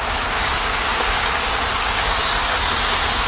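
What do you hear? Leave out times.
Heavy rain falling in a steady hiss.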